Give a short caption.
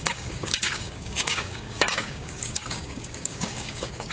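Metal spoon stirring chicken pieces sautéing in a hot pot: irregular scrapes and clinks of the spoon against the pot over a steady sizzle of frying.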